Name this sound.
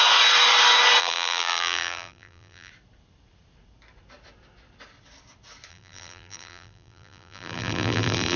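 power tools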